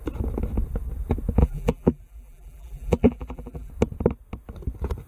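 Handling noise at a workbench: a run of light knocks, taps and rubs over a low rumble. It eases about two seconds in, picks up again, and stops a little after five seconds.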